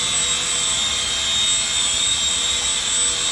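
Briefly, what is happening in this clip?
Syma S200 mini RC helicopter flying, its small electric rotor motors giving off a steady high-pitched whine.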